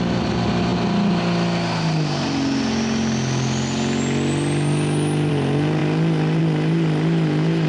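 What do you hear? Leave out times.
Caterpillar diesel engine of a pulling semi truck running flat out under heavy load as it drags a weight-transfer sled.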